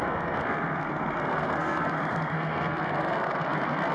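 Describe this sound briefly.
A B-1B Lancer's four General Electric F101 afterburning turbofans running at full afterburner through a takeoff roll and climb-out: loud, steady jet noise.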